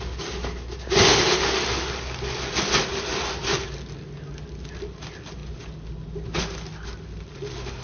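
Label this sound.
cat tunnel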